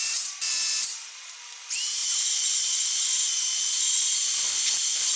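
Compressed-air blow gun hissing in short blasts, clearing concrete dust out of a drilled anchor hole. About one and a half seconds in, a shop vacuum starts with a rising whine and runs steadily, sucking dust from the hole.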